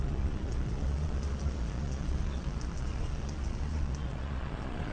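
Bicycle riding noise: a steady low rumble of wind and tyres rolling over a wooden boardwalk, with faint scattered light ticks.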